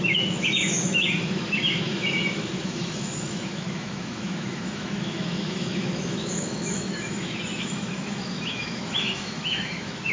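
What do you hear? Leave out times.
Songbirds chirping in several bursts of quick high notes, over a steady low background hum.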